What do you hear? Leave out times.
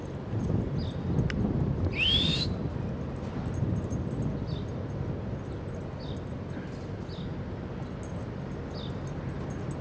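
A bird calling.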